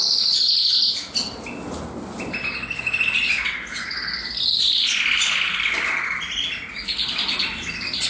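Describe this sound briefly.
Canaries singing.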